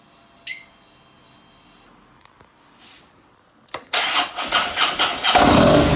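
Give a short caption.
Harley-Davidson Fat Bob's 1584 cc V-twin with Screaming Eagle exhausts being started: two short clicks.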